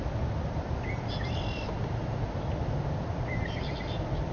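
A songbird calling twice, short phrases of high notes about two and a half seconds apart, over a steady low background rumble.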